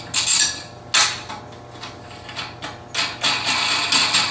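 Metal tripod accessory tray and leg brace clinking against the tripod legs and hardware as it is fitted. There are two sharp clanks about half a second and a second in, then a longer run of rattling near the end.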